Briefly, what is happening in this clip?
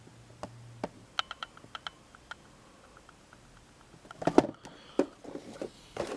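Plastic blister packs of carded Hot Wheels cars being handled: scattered light clicks and taps.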